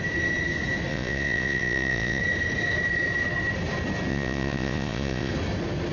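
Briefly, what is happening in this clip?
Freight train of covered hopper cars rolling past close by: a steady, loud rumble of wheels on rail, with a high-pitched wheel squeal that comes and goes several times.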